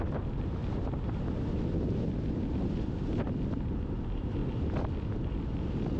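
Loud wind buffeting the microphone of a moving bicycle, a steady low rush, with a few short knocks about halfway through and again near the end.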